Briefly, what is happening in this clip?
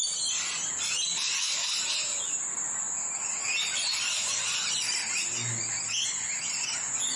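Parrots chirping and calling in quick, repeated short notes.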